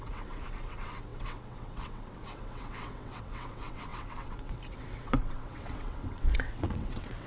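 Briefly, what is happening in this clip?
Stylus scratching across a graphics tablet in many quick short strokes while painting hair, over a steady low hum.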